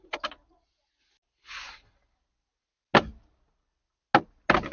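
Hard plastic trim panel under a Maruti Suzuki Ertiga's steering column being pulled loose by hand. A few light clicks at the start and a short hiss near the middle are followed by three sharp plastic knocks in the last two seconds.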